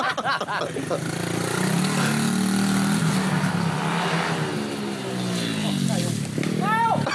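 BBR 110cc single-cylinder pit bike engine revving under way, its pitch climbing about one and a half seconds in and then falling away over the next few seconds. Short shouts come at the start and a high-pitched shout near the end.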